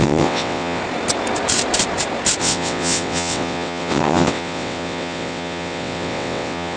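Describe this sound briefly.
Welder laying short spot and tack welds on car body sheet metal.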